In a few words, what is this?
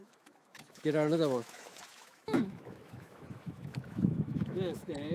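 wind and water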